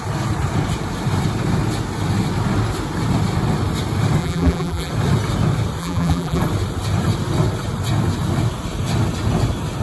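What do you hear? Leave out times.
Tractor pulling a small square hay baler at work: the tractor engine runs steadily under the baler's knocking as it picks up hay and presses it into twine-tied bales.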